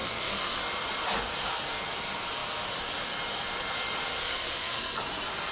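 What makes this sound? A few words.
background noise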